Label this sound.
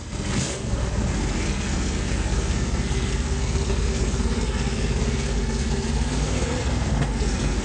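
car engine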